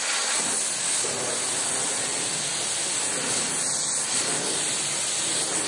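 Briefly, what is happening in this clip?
Steady hiss of a pressure-washer spray jet.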